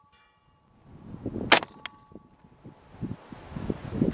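Two suppressed .45 ACP pistol shots from a Glock 21, about two and a half seconds apart. A moment after the first comes a faint ping from the steel target being hit, which rings on with a steady tone.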